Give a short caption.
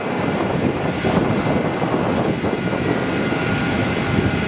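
Airliner jet engines running at taxi power: a steady rumble and hiss with a faint high whine.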